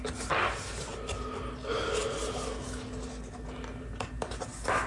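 Pages of a large paper booklet being turned by hand: two sharp page flips about four seconds apart, with soft paper rustling between.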